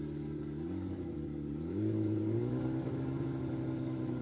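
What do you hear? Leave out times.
Twin-turbo Suzuki GSX-R1000 drag bike's four-cylinder engine idling steadily.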